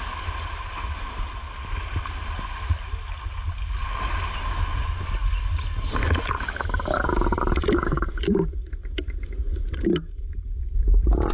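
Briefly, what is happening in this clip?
Water swirling and gurgling against the microphone, with a strong low rumble and a faint steady tone.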